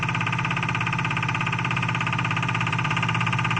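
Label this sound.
injector test bench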